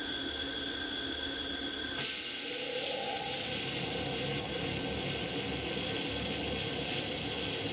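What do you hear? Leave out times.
LightWELD handheld laser welder running a weld along a stainless steel T-joint.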